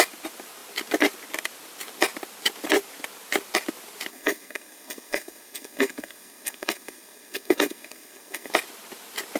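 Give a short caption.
Embroidery needle punching through fabric and the thread drawn after it, stitch after stitch in long-and-short stitch.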